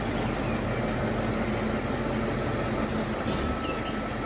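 Concrete mixer truck's diesel engine running steadily, with a low, even noise that does not rise or fall.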